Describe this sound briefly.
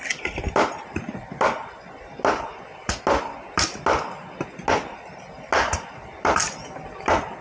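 Bolo knives chopping and trimming sticks on a wooden block.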